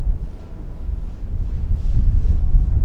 (binaural) church bells from different villages echoing over the mountains.